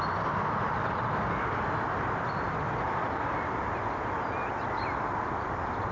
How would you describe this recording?
The Drive Moor Place Woodlands Woodlands Avenue Westfield Grandstand Road, Down the hill, down the wind, comes the traffic noise, From nowhere, golden plover lift, a skylark, and then the merlin